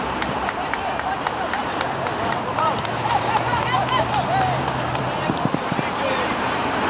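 Soccer players and sideline voices shouting and calling across the field in short bursts over open-air field noise, with scattered sharp clicks.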